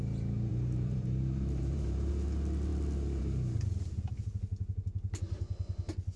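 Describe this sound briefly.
Polaris Ranger 570 Crew side-by-side's single-cylinder engine running as it plows snow.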